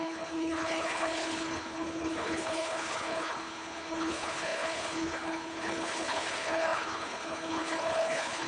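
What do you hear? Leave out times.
Wood shaving machine running under load, its cutter turning wood into shavings.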